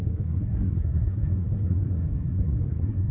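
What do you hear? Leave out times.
Steady low rumble of a moving car, engine and road noise heard from inside the cabin.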